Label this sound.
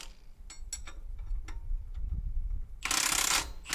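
impact wrench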